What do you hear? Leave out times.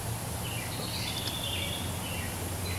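Woodland ambience.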